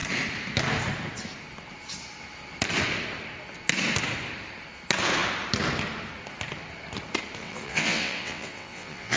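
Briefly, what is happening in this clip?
A volleyball is struck again and again, the coach's hand hitting it and the player's forearms passing it, with the ball landing on the hardwood floor.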